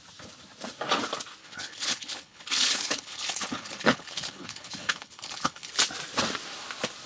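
Scattered rustles, scrapes and sharp clicks of handling noise, with a longer hissing scrape about two and a half seconds in.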